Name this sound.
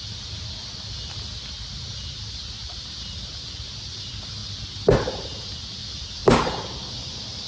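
wood strike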